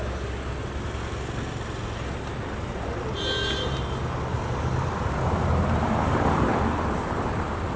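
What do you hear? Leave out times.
A car engine running close by amid street traffic noise.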